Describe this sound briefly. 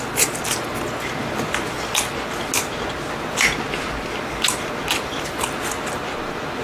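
Close-miked chewing of fried chicken and french fries.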